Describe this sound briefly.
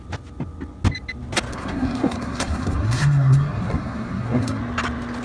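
A few clattering knocks of kitchenware.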